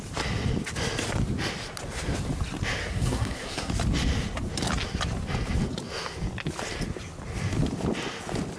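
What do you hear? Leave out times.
Footsteps of hikers in crampons on rock, wet moss and snow: irregular heavy steps with sharp clicks and scrapes from the spikes.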